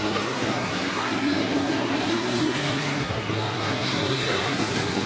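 Engines of several racing pickup trucks running at speed on a short oval track, a dense, steady mix of overlapping engine notes.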